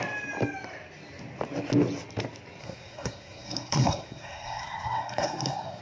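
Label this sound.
box handling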